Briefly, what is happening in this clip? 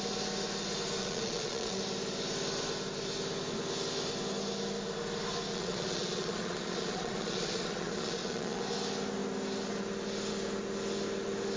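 Keihan electric train at an underground platform, its equipment running with a steady mechanical hum that echoes in the station.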